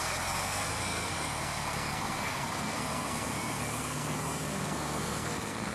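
Heavy diesel truck engine running loud and steady as a truck passes close by, a low drone with dense road and engine noise over it.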